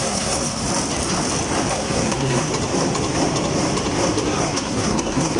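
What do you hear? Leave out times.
A roll-to-sheet paper cutting machine running, its cross-cutter knife clacking in a fast, even rhythm at about 140 cuts a minute over the steady running noise of the rollers and drive.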